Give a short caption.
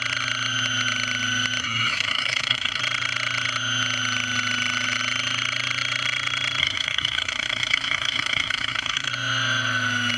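Radio-controlled model helicopter's motor and rotor running steadily in flight, heard from on board.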